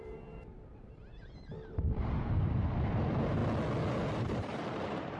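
A steady warning-siren tone stops under half a second in. About one and a half seconds in, the explosive charges in a concrete hyperboloid cooling tower go off with a sharp blast, followed by a loud continuous rumble of the detonations and the tower collapsing.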